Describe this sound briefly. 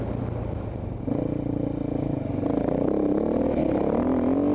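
Off-road dirt bike engine heard on board through a helmet camera, running hard with the revs rising and falling as the rider works the throttle and gears.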